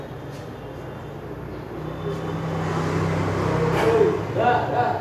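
Street traffic noise: a vehicle engine's steady low hum grows louder for a couple of seconds, then drops away, followed by brief bursts of people's voices near the end.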